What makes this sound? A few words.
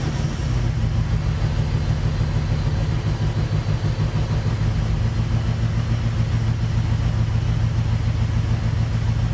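car engine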